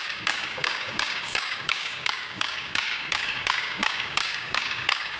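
Two bamboo lathi staffs clacking against each other in a fast, even rhythm of about three sharp strikes a second as two fighters exchange blows in a drill.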